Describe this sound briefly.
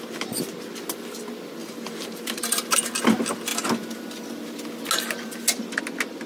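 Scattered light clicks and metallic clinks of hand tools and engine-mount hardware being worked.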